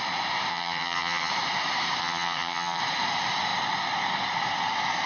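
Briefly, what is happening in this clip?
Scattered clinks and knocks of tools and copper fittings being handled.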